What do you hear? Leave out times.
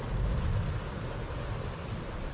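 Ocean surf against lava rocks.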